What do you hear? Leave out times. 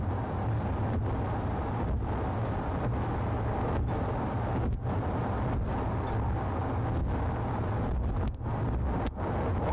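Steady road noise inside a police patrol car at freeway speed: engine, tyre and wind noise with a deep rumble, briefly dipping a few times.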